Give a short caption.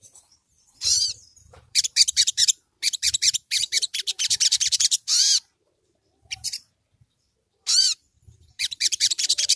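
Sunbird singing.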